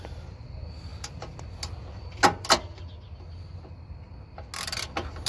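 Socket wrench working a radiator mounting bolt: sharp metal clicks, two loud ones about halfway in, then a quick irregular run of clicks and rattles near the end.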